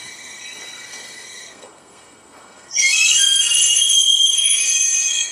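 JR East 701 series electric train braking to a stop at a platform. A steady, high, many-toned squeal fades out about one and a half seconds in. From about three seconds in, a much louder, shrill squeal lasts some two and a half seconds as the train halts.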